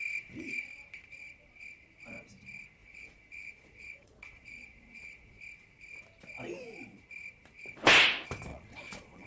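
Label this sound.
cricket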